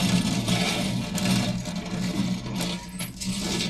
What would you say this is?
Sound effects > Objects / House appliances
Metal stool rolling on the ground.
squeaky, rolling, stool